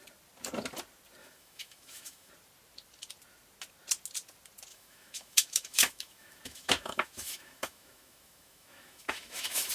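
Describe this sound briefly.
Hand work on the enlarger's electrical wiring and small parts: irregular clicks and taps.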